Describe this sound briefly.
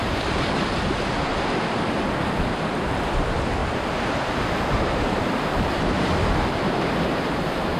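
Loud, steady rushing of churning whitewater in a flooded river rapid, close around a kayak.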